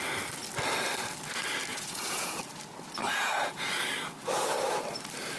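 A cyclist breathing hard from the effort of climbing a hill, about one breath a second, the loudest about halfway through.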